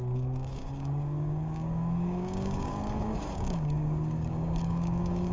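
Turbocharged 2.0-litre car engine, a big turbo running 1 bar of boost, heard from inside the cabin under hard acceleration. Its pitch climbs steadily, drops at a gear change about three seconds in with a burst of hiss, then climbs again.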